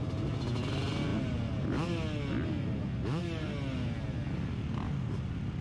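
Several motocross bikes idling together at the start line, their engines blipped hard in quick revs about one and a half seconds in, again about three seconds in, and once more right at the end.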